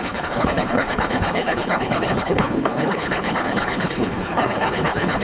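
Graphite pencil rubbing on drawing paper in quick, continuous shading strokes, with one sharp click about two seconds in.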